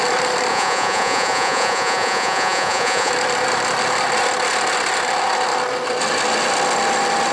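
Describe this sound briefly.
Vertical milling machine cutting a steel vise jaw with an angle milling cutter: a steady cutting noise with a held tone that shifts briefly a few times.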